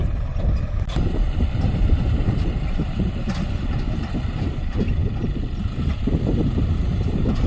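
John Deere 5104 tractor's diesel engine running, a steady low rumble with a rough edge, swelling louder briefly near the end.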